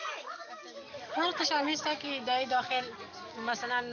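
Speech only: a woman talking in Dari (Afghan Persian).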